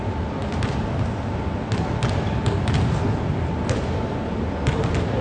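Basketballs bouncing on a hardwood gym floor: irregular sharp thuds ringing in the hall over a steady background din.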